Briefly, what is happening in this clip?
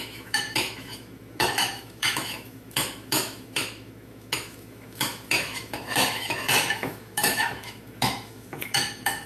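Metal fork clinking and scraping against a glass bowl as avocado is mashed.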